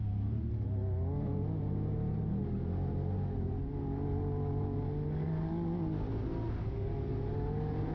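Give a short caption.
Side-by-side UTV engine driving on a trail, revving and easing off so its pitch wavers up and down.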